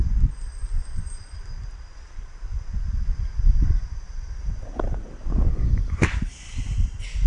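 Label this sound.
rumble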